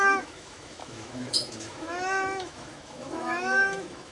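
Persian cat meowing three times, each meow short with a pitch that rises and falls: the cat is begging for food.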